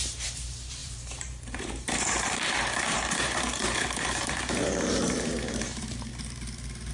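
A puppy growling in play, with scratchy clicking and clatter from about one and a half seconds in and a short growl about four and a half seconds in.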